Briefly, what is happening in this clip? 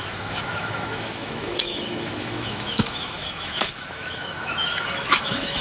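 Machete chopping cassava tubers off the pulled-up root clump.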